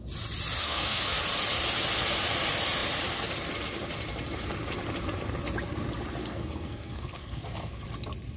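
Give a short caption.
Chicken broth poured into a hot oiled pan of toasted rice and onions.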